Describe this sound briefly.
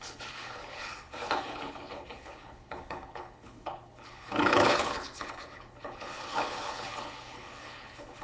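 Crackling, rubbing noises of daisies and a small glass vase being handled close up.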